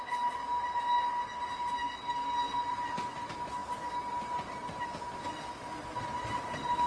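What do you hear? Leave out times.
Small tourist train's passenger cars rolling past on a curved track.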